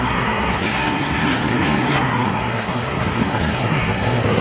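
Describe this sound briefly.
Motor vehicle noise.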